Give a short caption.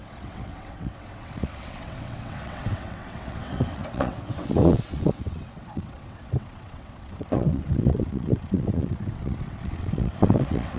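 Tipper dump truck with its bed raised, engine running as it unloads dirt.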